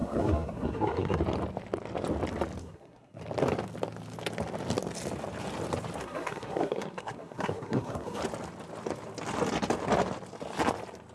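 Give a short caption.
Tyres of a Mercedes G580 electric SUV crunching and knocking over loose rock and gravel as it crawls a rough track, with a low steady hum underneath.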